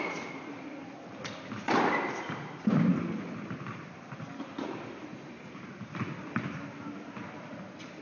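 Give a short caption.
Tennis ball struck by rackets and bouncing on an indoor court.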